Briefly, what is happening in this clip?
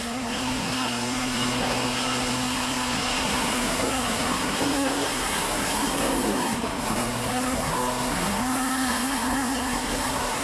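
Race car engine heard from inside the cabin, running hard on track.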